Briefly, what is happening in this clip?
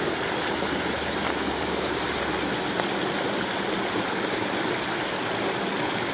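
Water of a small stream running, a steady, even rush.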